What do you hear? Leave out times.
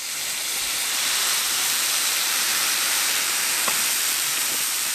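Food sizzling as it fries in a pan, with sharp clicks now and then from a utensil stirring and tapping against the pan.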